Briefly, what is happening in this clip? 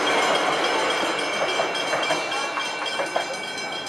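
Melbourne Metro electric suburban train running along the platform, its wheels clicking over the rail joints.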